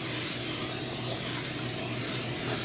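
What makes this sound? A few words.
aerosol spray can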